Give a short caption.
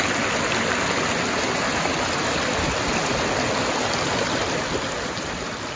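Steady rush of running water.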